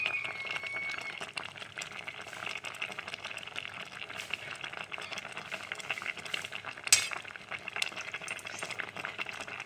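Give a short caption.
Fish in coconut milk simmering in a stainless steel pot with a steady bubbling hiss, while a metal ladle stirs it and clinks sharply against the pot a few times.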